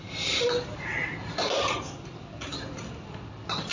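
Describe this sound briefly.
Hands working dough.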